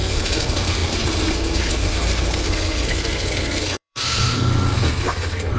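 Panasonic top-load washing machine agitating a load of sneakers in water: steady churning and sloshing of water over a low motor hum, with a brief break about four seconds in.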